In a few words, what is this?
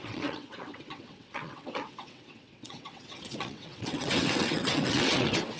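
furniture rattling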